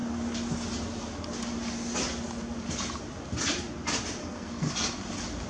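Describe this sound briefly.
Cabin noise inside a MAN Lion's City G articulated city bus under way: a steady engine hum with road noise, easing gradually over the stretch, and scattered sharp clicks and rattles from the interior fittings.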